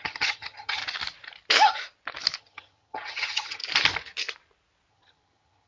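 Paper cutouts rustling and crinkling as they are handled and waved, in short noisy bursts with a pause about two and a half seconds in. There is a brief pitched squeak near two seconds in, the loudest moment.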